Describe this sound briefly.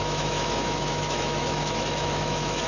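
Baked-snack extrusion line machinery running.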